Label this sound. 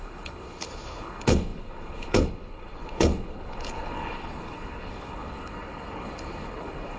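nail gun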